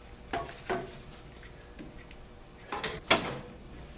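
A few sharp metal knocks and clunks, the loudest a little after three seconds in, as the governor housing on a Farmall 504 engine is worked loose by hand and pulled free of its stuck gasket.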